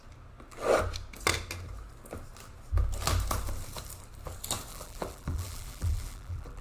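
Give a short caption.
Plastic card cases and plastic wrapping being handled on a table.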